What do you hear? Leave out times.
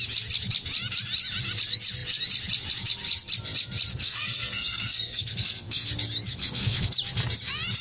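A dense, unbroken chorus of recorded songbird calls, mainly agitated sooty-headed bulbul chatter mixed with sunbird and prinia calls, layered as a bird-trapping lure track. Rapid high chirps and trills overlap without pause, over a faint low hum.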